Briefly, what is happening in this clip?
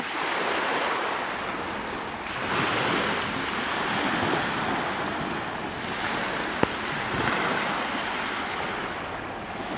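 Small sea waves breaking and washing up a sandy beach.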